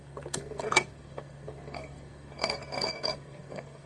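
Glass jar with a clamp lid clinking and rattling as ethanol vapour from vodka ignites inside: a sharp click about a second in, then a quick run of ringing glass chinks near three seconds as the pressure of the burning vapour shakes the jar and lid.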